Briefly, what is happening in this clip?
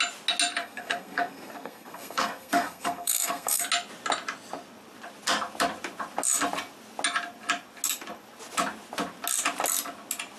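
Quarter-inch-drive socket ratchet clicking in short, irregular runs as the recoil hub bolts are turned out.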